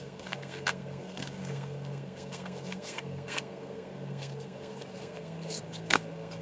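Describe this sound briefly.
Tarot cards being shuffled and handled: scattered light snaps and taps of card stock, some closely bunched, over a steady low hum.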